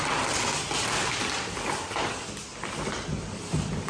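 A plastic packaging bag crinkling and rustling in irregular bursts as it is handled and held open.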